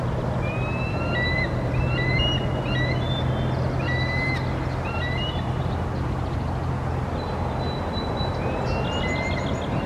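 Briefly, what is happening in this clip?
Bald eagle giving series of high, chittering warning calls in several bursts.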